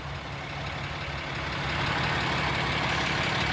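A 6.7-litre Cummins diesel pickup engine idling: a steady low hum that grows gradually louder over the few seconds.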